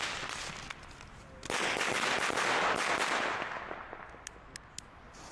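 Xplode Smoke Bird smoke firework burning: a sputtering, crackling hiss, then about two seconds of loud rushing hiss that fades away, followed by a few sharp snaps, and the hiss picking up again near the end.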